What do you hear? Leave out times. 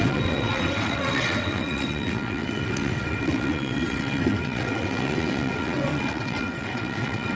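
Loaded freight hopper cars rolling slowly over a street crossing: a steady low rumble of steel wheels on rail.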